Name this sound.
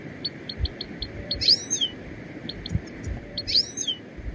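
bird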